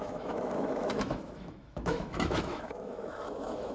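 Skateboard wheels rolling over rough concrete, a steady grainy rumble. It goes briefly quieter a little before the middle, then a sharp clack and a couple more clicks follow.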